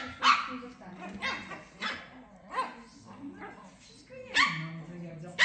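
Shih Tzu puppies barking back and forth: about six short, high-pitched barks, the loudest in a quick pair near the start and another about four seconds in.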